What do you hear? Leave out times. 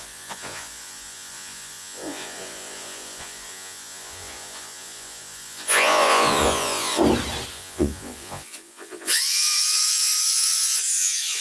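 Small corded electric power tool run in five separate bursts.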